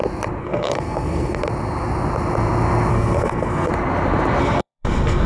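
Low, steady road and engine rumble heard from inside a moving car's cabin, with scattered small clicks and knocks. The sound drops out briefly about four and a half seconds in.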